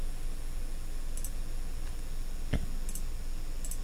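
A few soft computer mouse clicks, the clearest a little under three seconds in, over a low steady background hum.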